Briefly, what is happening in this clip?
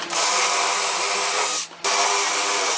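Cordless drill boring dowel holes into the edge of a plywood panel through a dowel jig.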